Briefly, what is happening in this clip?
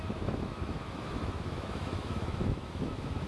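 A vehicle driving on a rough road, with heavy wind noise on the microphone and frequent small knocks and rattles.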